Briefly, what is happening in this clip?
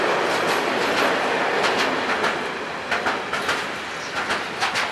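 Freight train of tank wagons hauled by a Škoda 31E electric locomotive passing close at speed.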